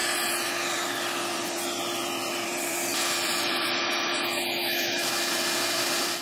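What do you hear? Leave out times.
Benchtop band saw running and cutting a small wooden block: a steady motor hum under the blade's whirring noise.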